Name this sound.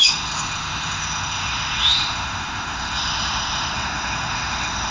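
songbird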